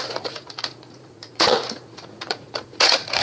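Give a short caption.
Nerf Retaliator, a spring-powered foam-dart blaster, being primed and fired several times: a run of sharp plastic clacks and thunks.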